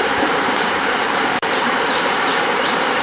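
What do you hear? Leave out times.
Shallow stream water rushing and splashing steadily.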